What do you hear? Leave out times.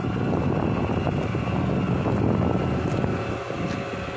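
A 6.7 Cummins diesel rollback tow truck running while its hydraulics tilt and slide the bed back: a steady mechanical hum.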